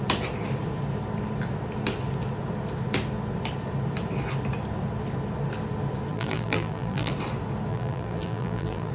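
Metal spoons clicking and scraping against plates as two people scoop and eat rice, in scattered irregular clicks, several close together at the start, over a steady low hum.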